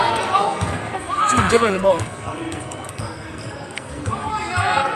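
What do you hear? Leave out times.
A basketball bouncing on a hardwood gym floor, with several thumps, over players' and spectators' shouts and chatter in the gymnasium.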